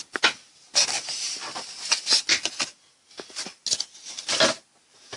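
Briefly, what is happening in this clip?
Hands handling a cardboard trading-card box and the cards inside: a run of light clicks, taps and scrapes.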